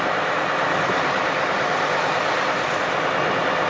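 Diesel engine of a stationary fire engine idling with a steady hum.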